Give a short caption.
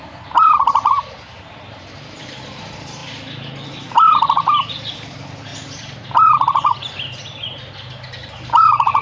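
Zebra dove (perkutut) cooing.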